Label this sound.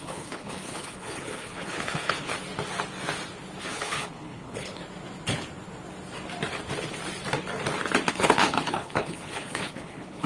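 plastic packaging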